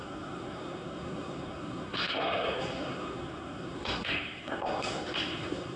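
Snooker shot: the cue tip strikes the cue ball, and a fraction of a second later the cue ball clicks sharply into the black. A few softer knocks follow as the balls run on, and there is a brief muffled noise about two seconds in, before the shot.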